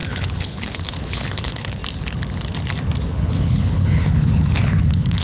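Irregular rustling and crackling of leaves and plant stems being brushed and disturbed. A low rumble rises beneath it from about halfway through.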